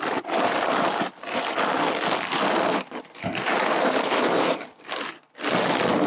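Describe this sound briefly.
Plastic mailer bag being pulled and torn open by hand, crinkling loudly in about six rough bursts with short pauses between them.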